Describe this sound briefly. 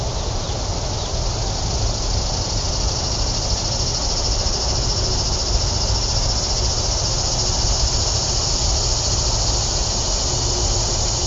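A steady, high-pitched chorus of insects buzzing outdoors.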